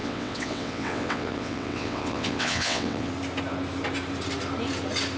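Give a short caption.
Dishes and metal serving utensils clinking and clattering now and then, over a steady low hum.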